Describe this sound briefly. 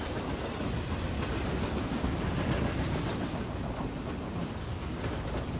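Intermodal freight train of containers and trailers rolling past close by, a loud, steady noise of steel wheels on rail.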